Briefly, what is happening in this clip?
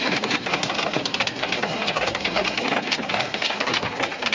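Pea-sized hail and heavy rain pelting down.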